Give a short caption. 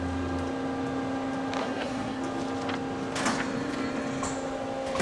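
1983 Matsuura MC-760-V2 CNC vertical machining center running under power: a steady machine hum with scattered clicks.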